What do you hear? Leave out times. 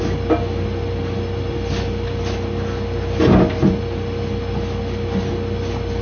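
Kitchen cleaning sounds.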